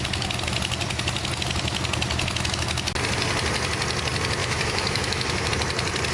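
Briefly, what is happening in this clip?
Crawler excavators' diesel engines running at close range.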